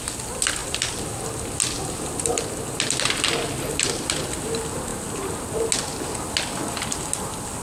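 A burning Porsche Cayenne SUV crackling, with irregular sharp pops every fraction of a second to a second over a steady background hiss.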